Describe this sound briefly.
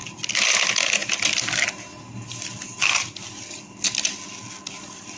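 Wooden rolling pin rolling out soft potato dough on oiled butter paper.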